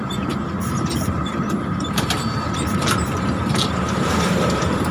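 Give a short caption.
Tractor-trailer truck on the move: steady engine and road noise, with a few short clicks over it.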